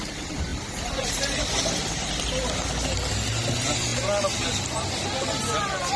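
A group of people talking at once in the footage's own sound, over a steady low rumble like traffic or wind on a phone microphone.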